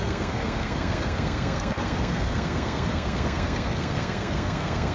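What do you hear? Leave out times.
Large waterfall: a steady, unbroken rush of falling water.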